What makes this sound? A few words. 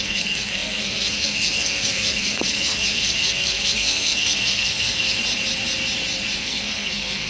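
insects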